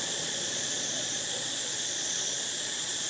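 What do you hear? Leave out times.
Steady high-pitched insect chorus with a slow pulsing rise and fall.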